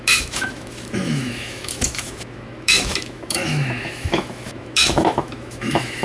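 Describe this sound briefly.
Cordless impact driver run in short bursts on bolts of a Honda VFR800 V4's cylinder head, amid metal clinks of bolts and tools against the aluminium head.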